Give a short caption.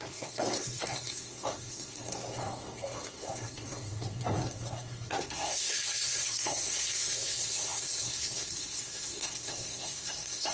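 Chopped red onions sizzling as they fry in oil in a nonstick pan, with a spatula scraping and tapping against the pan as they are stirred.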